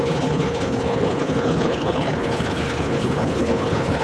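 Pump running with a steady hum while water gushes from a large suction hose's metal outlet into a deck tank, during a live-bait well change on a purse seiner.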